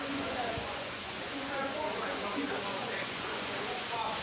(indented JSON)
{
  "title": "Lisbon, Rua das Flores de Santa Cruz, Castelo - dinner",
  "date": "2013-09-26 14:25:00",
  "description": "recorded in a narrow street. sounds of residents having dinner, watching tv and talking coming from the open windows. a couple of tourists walks by.",
  "latitude": "38.71",
  "longitude": "-9.13",
  "altitude": "94",
  "timezone": "Europe/Lisbon"
}